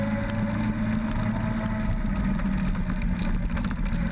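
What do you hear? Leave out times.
Engine of an off-road vehicle running continuously, heard close, as it drives along a dirt trail.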